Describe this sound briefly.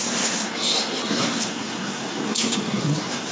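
Palms rolling a soft dough ball against a tabletop: a light rubbing, swishing noise in two stretches.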